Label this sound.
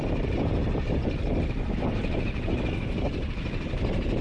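outboard motor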